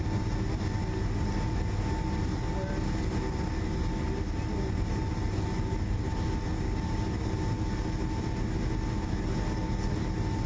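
Jet airliner cabin noise while taxiing: a steady low rumble of the engines at taxi power, with an even hum and a thin steady whine over it.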